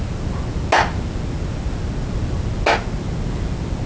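Two single hand claps, sharp and separate: one about a second in and another about two seconds later.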